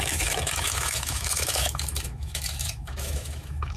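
Close-miked chewing of a crunchy dark chocolate with a fig filling: a dense run of moist crackles and clicks for about the first two seconds, thinning to scattered clicks after.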